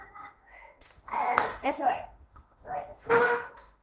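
A young person's voice: a quiet murmur at first, then two loud vocal outbursts with no clear words, the first about a second in and the second near the end.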